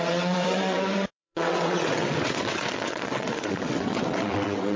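Rally car engines at full throttle. The first accelerates with rising pitch and is cut off abruptly about a second in. After a brief silence a second car passes with a rapid string of sharp crackling pops, then its engine climbs in pitch again as it accelerates away near the end.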